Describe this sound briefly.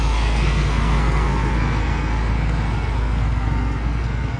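Road traffic: motor vehicles going by one after another, engine hum and tyre noise swelling and fading as each one passes.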